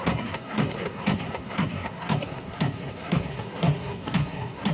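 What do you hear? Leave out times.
Cigarette paper cutting machine running, its eccentric-arm flying shear cycling at a steady rate.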